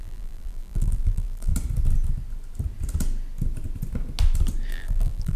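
Typing on a computer keyboard: a quick, irregular run of keystrokes with a brief pause about half a second in.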